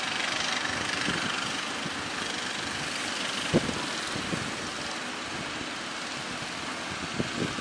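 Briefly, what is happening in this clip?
Engines of motorised wooden outrigger fishing boats running as they power through breaking surf, over the steady wash of waves, with a few sharp knocks.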